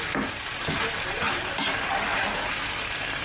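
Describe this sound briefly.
Chicken curry and rice sizzling in a frying pan while a slotted spatula stirs and turns them, with a steady hiss and a few sharp knocks and scrapes of the spatula against the pan.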